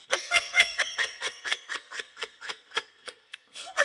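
High-pitched laughter: a fast run of short giggling notes, about five a second, loudest in the first second.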